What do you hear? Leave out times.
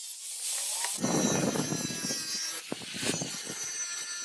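Angle grinder with a thin cut-off disc cutting slots into a 52100 bearing-steel knife blank. It makes a steady high grinding hiss, and the motor whine wavers as the disc bites. The sound comes in several cut-together takes.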